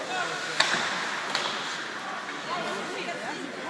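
Ice hockey arena crowd noise with scattered voices, and two sharp clacks from play on the ice, about a second and one and a half seconds in.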